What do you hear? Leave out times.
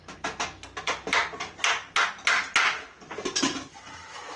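Quick, sharp knocking and clattering in two spells.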